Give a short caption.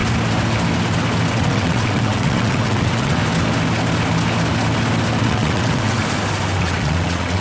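Large antique tractor engine running steadily with a low, even beat.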